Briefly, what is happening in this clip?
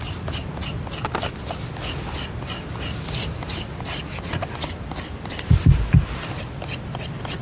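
Knife blade carving a green wooden stick: a quick series of short, crisp scraping cuts as wood is shaved off. A single dull thump.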